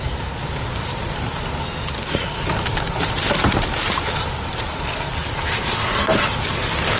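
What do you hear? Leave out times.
Handling sounds of a square lash being tied: thin cord pulled and wrapped around bark-covered wooden poles, heard as scattered rustles and scrapes.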